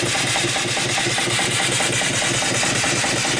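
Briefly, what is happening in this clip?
Home-built single-cylinder vertical steam engine (3-inch bore, 4-inch stroke) running on boiler steam, its exhaust hissing loudly with rapid, even chuffs.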